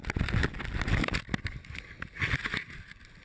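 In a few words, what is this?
moose attack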